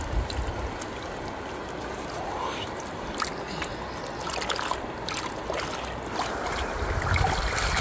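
River water sloshing and trickling as a head of curly leaf lettuce is swished and rinsed by hand, with scattered small splashes and drips.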